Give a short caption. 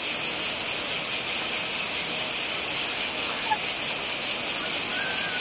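Dense, steady high-pitched chorus of insects chirring.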